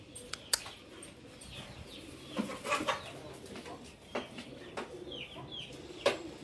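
Chickens clucking in a poultry shed, with scattered short high chirps and a few sharp knocks.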